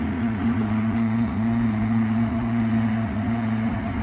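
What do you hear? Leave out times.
Heavy-equipment diesel engine running steadily at a constant pitch.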